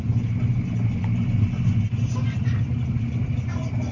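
A steady low hum of background room noise.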